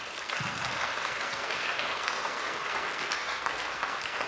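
Audience applauding, many people clapping at once, with a brief low thump about half a second in.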